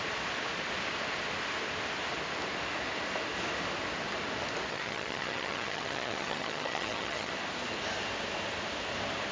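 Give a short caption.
Steady machine noise of a melon grading line.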